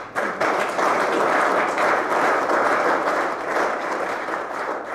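Audience applauding, a dense patter of many hands clapping that breaks out suddenly and slowly thins out near the end.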